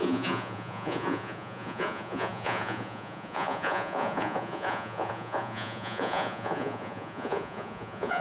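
Irregular plastic clicks and knocks from a tail light assembly and its bulb wiring being handled and fitted into the rear corner of a 2009 Honda Odyssey. The clicks come closer together from about halfway in.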